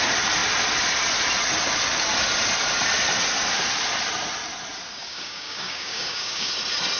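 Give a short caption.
Rebuilt Merchant Navy 4-6-2 steam locomotive No. 35005 working slowly past with a loud, steady hiss of steam.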